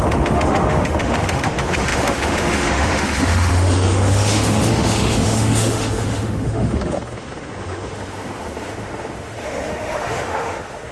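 Low-flying helicopter's rotor chopping rhythmically. About three seconds in, a Kamaz rally truck's diesel engine passes close at speed with a loud low drone, then fades. The quieter helicopter sweeps past with a falling pitch before the sound cuts off abruptly near the end.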